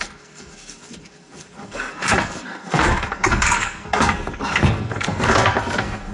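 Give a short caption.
Old radiator being wrestled up out of the engine bay, scraping and knocking against the fan shroud, fan and A/C condenser as its clips catch.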